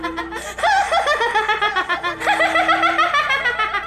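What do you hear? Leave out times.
A woman's loud, mocking cackle in long, rapid peals, a hideous jeering laugh.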